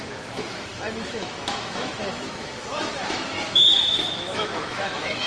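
Crowd noise and scattered voices in a wrestling hall, with a short, high whistle blast about three and a half seconds in.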